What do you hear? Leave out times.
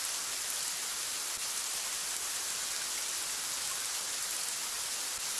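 Steady rain falling, an even hiss that holds level throughout without breaks or surges.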